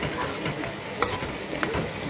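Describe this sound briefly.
Metal spatula stirring and scraping food in an aluminium karai on a gas stove, over a steady frying sizzle. A few sharp metal clanks of spatula and pot lid ring out.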